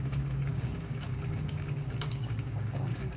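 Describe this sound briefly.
Large aluminium stockpot of pork stew at a full boil, bubbling steadily while a ladle stirs it, with a few light clicks of the ladle against the pot and a steady low hum underneath.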